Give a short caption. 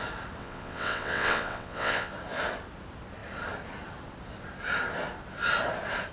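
Irregular short scrapes and clicks of a hand tool and loose metal parts as the blades are fitted and bolted to the cutting disc under the deck of an upturned Honda HR216 mower.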